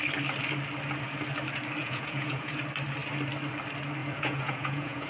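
Eggs frying with onions in a non-stick kadai, sizzling, with a few taps and scrapes of a wooden spatula against the pan. Under it runs a steady, evenly throbbing electric hum from the induction cooktop.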